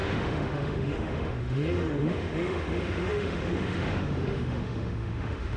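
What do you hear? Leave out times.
2016 Polaris RMK 800 snowmobile's two-stroke twin engine, fitted with a Bikeman exhaust can, running at a steady note under way.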